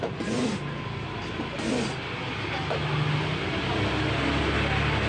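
High-pressure hand pump being stroked to fill a PCP air rifle, with a rough hiss of air through the pump that grows louder, and an occasional sharp click.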